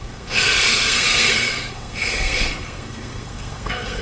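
A man breathing out twice, quietly, close to the microphone: a longer breath starting about half a second in, then a short one just after two seconds.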